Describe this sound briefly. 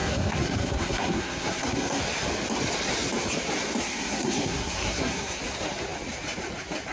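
Litra SA S-train, an electric multiple unit, running past on the rails with sharp, irregular wheel clicks over the track joints.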